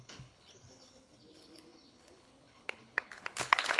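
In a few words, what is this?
applause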